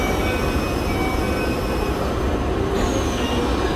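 A Keikyu 1000 series electric train standing at the platform with its doors just shut, its on-board equipment humming steadily, with a faint high tone sliding slowly down in pitch.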